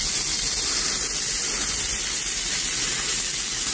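Gravity-feed airbrush spraying chipping fluid: a steady hiss of compressed air through the nozzle.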